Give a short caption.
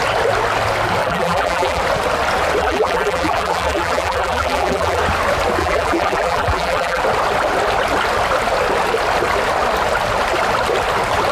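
Steady rushing noise of running water, with a few brief high chirps now and then.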